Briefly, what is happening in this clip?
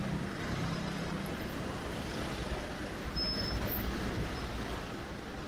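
Street traffic: cars driving slowly past at close range, with engine hum and tyre noise.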